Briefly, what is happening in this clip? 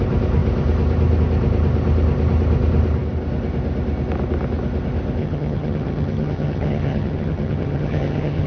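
Mitsubishi Fuso Aerostar city bus's diesel engine idling, heard from inside the passenger cabin as a steady low hum.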